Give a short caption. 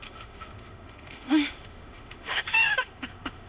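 Eating a crisp-coated fried mozzarella corn dog.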